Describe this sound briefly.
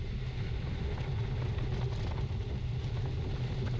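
Wind buffeting the microphone and gravel-bike tyres rolling over loose gravel while riding, a steady rumbling noise with scattered small ticks from stones.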